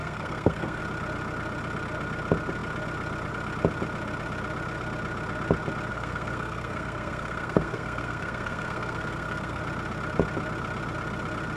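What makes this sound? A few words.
hum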